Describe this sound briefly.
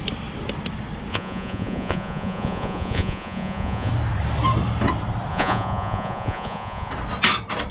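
A run of knocks, clicks and rattles from objects being handled.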